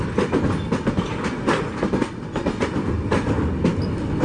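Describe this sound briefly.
Passenger train coaches rolling past close by.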